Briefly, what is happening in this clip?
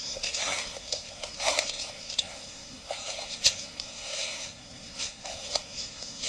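Water splashing and dripping as an elephant works the water of a waterhole with its trunk.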